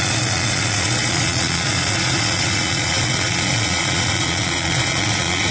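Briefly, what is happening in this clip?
AC TIG welding arc on thin aluminium sheet, a steady buzzing hiss, laying a quick first fusion pass along the seam without filler rod.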